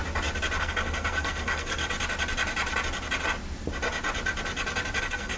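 Sharpie marker shading on paper in quick back-and-forth scribbling strokes, filling in a dark area. The strokes stop briefly a little past the middle, then resume.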